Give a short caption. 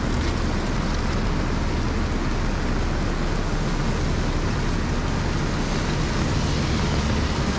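Heavy rain falling steadily on a road, with a steady low engine hum underneath.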